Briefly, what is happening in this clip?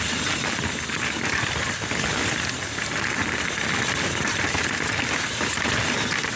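Mountain bike rolling over a rough trail: a steady rush of tyre and wind noise with frequent small rattles and clicks from the bike.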